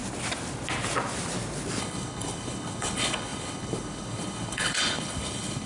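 Metal bench scraper cutting through ciabatta dough and knocking on a wooden work surface: a handful of light taps and scrapes, the sharpest near the end.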